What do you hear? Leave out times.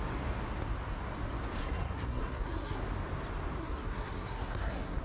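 Outdoor ambience.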